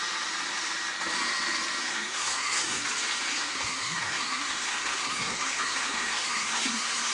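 Small round robot vacuum cleaner running: a steady whirring hiss with a couple of faint, steady high-pitched tones from its motor.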